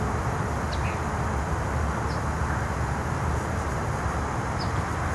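Outdoor background: a steady low rumble with a few short, faint bird chirps.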